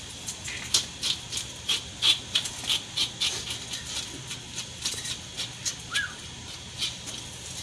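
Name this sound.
fish scaling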